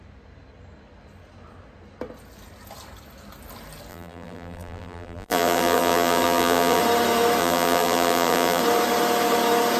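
Water poured into a mixer jar of sliced amla, cucumber, ginger and mint. About four and a half seconds in, an electric mixer grinder switches on and runs loud at a steady pitch, grinding them into juice, then cuts off abruptly near the end.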